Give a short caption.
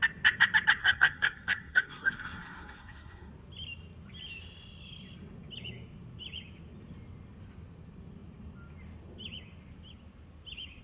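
A wild turkey gobbler gobbles.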